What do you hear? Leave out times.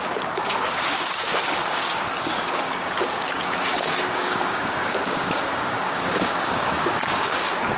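Wind buffeting the microphone and water slapping the hull of an aluminum fishing boat, with scattered sharp knocks and clicks.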